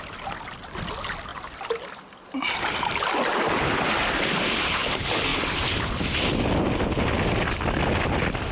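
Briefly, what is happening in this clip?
Wind buffeting the microphone, with water rushing and splashing against the kiteboard as it moves over the sea.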